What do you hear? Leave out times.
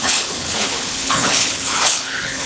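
Thermoforming plant machinery running: a steady hiss of air with frequent clicks and clanks.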